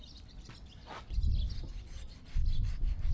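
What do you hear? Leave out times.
A knife cutting through raw beef and between the rib bones on a wooden board: scraping strokes and dull knocks, with a few sharp clicks of the blade on bone or board in the latter half. Birds chirp throughout the background.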